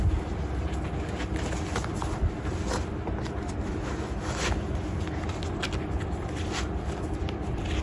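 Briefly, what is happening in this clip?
Laces being pulled through the eyelets of a Norda 001 trail running shoe and tied: scattered soft rustles and light ticks of lace and mesh upper being handled, over a faint low hum.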